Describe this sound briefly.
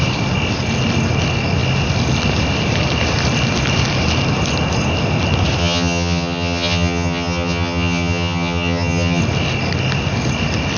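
Insects chirring steadily in a continuous high-pitched, fast-pulsing drone, with a few faint ticks scattered through it.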